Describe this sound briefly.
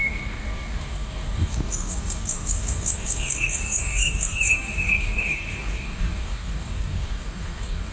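Songbirds singing.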